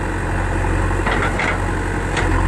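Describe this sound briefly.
JCB 3DX backhoe loader's diesel engine running with a steady low hum while the backhoe arm digs, with frequent sharp knocks and clanks at irregular intervals.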